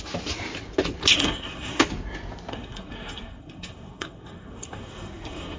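Door of a Dometic fridge being worked on its hinges and latch: a few sharp clicks about a second and two seconds in, then fainter ticks and knocks, over a low steady hum.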